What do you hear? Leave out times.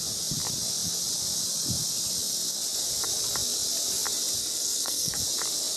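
Steady high-pitched insect drone.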